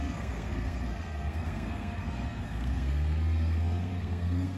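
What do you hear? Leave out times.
Off-road vehicle engine working under load over rough ground, its revs rising and falling again and again.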